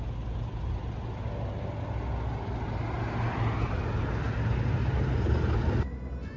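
Road traffic close by: a motor vehicle's engine rumble and tyre noise, growing louder over several seconds, then cut off sharply about six seconds in.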